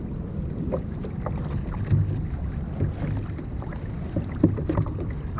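Water slapping and sloshing against a kayak hull on choppy sea, over a steady rumble of wind on the microphone, with a few sharp knocks, the loudest about three-quarters of the way through.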